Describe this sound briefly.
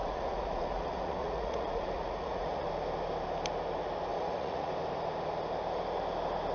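Diesel multiple units idling under the station roof, a steady engine hum.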